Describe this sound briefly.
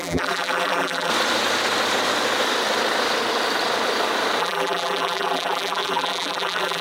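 Road traffic noise on a street, steady for most of the time.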